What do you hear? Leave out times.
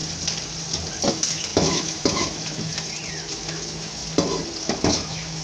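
Chopped onions sizzling in hot oil in a metal kadai.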